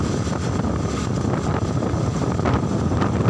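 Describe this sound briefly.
Motorcycle riding along: wind rushing over the microphone, with the bike's engine and road noise underneath.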